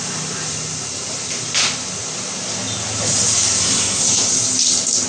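Masala paneer gravy simmering and bubbling under a steel lid in a kadai, a steady watery hiss with a few small crackles, and a single sharp click about one and a half seconds in.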